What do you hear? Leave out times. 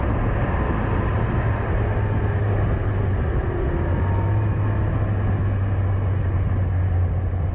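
Yamaha FJR1300AE's inline-four engine running steadily while riding, with wind rush on the microphone.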